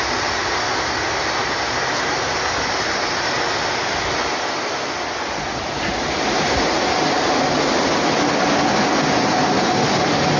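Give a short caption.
The museum's inclined cable car running in its tunnel shaft.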